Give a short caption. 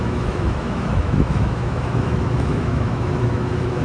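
Steady low rumble and hum of background machinery.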